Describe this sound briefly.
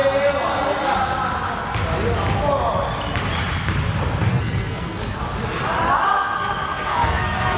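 A basketball bouncing on a wooden court during play, mixed with players' voices calling out, all echoing in a large sports hall.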